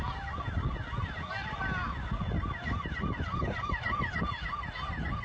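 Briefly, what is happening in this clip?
Emergency vehicle sirens sounding at the scene of a burning airliner.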